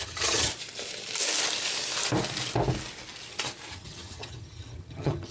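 Clear plastic shrink-wrap being torn and pulled off a metal crayon tin, crinkling in bursts, with a few sharp clicks in the second half.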